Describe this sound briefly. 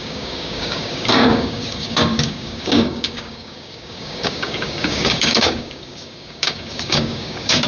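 Scattered clicks and knocks of metal retaining clips being fitted to a direct-drive top-load washer's cabinet and of the control console being handled.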